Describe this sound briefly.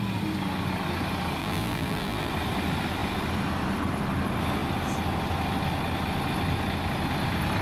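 A city bus's diesel engine running.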